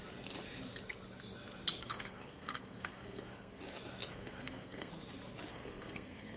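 Doritos tortilla chips crunching as they are bitten and chewed, with a cluster of sharper crunches about one and a half seconds in and another at three. A faint steady high whine runs underneath.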